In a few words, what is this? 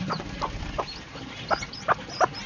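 hen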